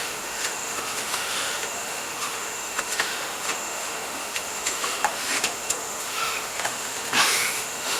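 Scattered faint clicks and rubbing as a new serpentine belt is worked by hand onto the pulleys of a 1996 Ford F-150's 5.0 V8, with a few louder rustles near the end. A faint steady high tone runs underneath.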